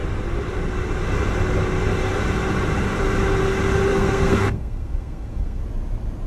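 Lorry engine running as it drives through flood water over a road, with the rush of churned water; the engine tone rises slightly and grows louder as it comes closer. It cuts off abruptly about four and a half seconds in, leaving a fainter low rumble.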